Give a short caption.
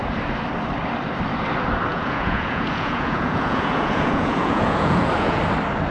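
Steady wind buffeting the microphone, a fluttering rumble with no distinct sounds standing out.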